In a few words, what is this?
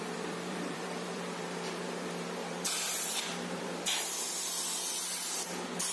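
airbrush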